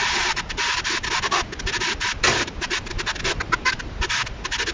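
Sliced mushrooms sizzling in a hot non-stick frying pan in a little fat: an uneven, crackling hiss that comes and goes in short spells.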